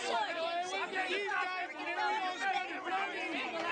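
Several people talking over one another, excited overlapping chatter.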